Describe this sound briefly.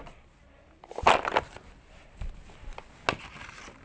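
Handling noise from a phone camera being carried and swung about: irregular rustles of fabric against the microphone and light knocks.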